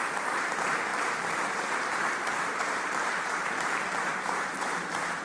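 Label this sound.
audience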